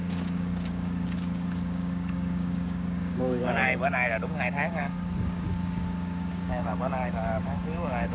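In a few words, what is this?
motor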